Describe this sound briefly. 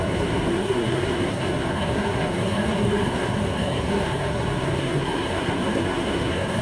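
Piper J3 Cub's engine and propeller running steadily in flight, a constant drone with no change in pitch, over a broad rush of air.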